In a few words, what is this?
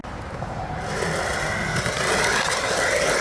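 skateboard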